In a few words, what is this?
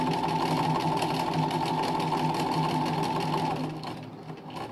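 sewing machine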